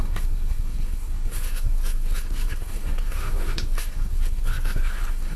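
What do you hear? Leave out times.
Hands rubbing and pressing on a styrofoam board and a fish being shaped for a taxidermy mount.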